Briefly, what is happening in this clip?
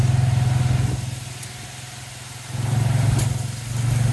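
Tuk-tuk engine heard from the passenger carriage as it drives along a wet road.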